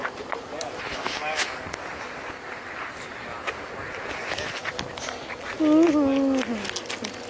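A child's voice with no words: a few short faint vocal sounds, then about five and a half seconds in one held sung note, the loudest sound, that slides down in pitch, over light footsteps on wood mulch and gravel.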